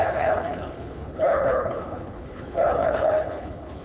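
A dog barking three times, a little over a second apart.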